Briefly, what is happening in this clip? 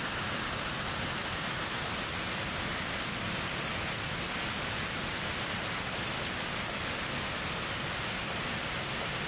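Thunderstorm rain falling steadily: an even hiss of rain with scattered sharp ticks of individual drops.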